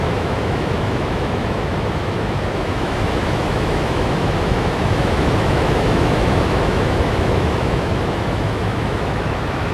公舘村, Lüdao Township - behind the rock
behind the rock, sound of the waves, Traffic Sound
Zoom H2n MS +XY
Lüdao Township, Taitung County, Taiwan, October 2014